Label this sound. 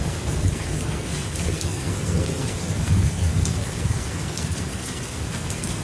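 thunderstorm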